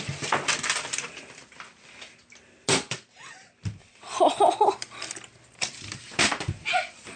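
Plastic water bottle flipped and hitting the wooden floor with a sharp knock about two and a half seconds in, the bottle failing to land upright. A short burst of laughter follows, and a few more light knocks come near the end.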